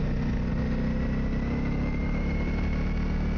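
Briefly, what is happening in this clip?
Motorcycle engine running on the move.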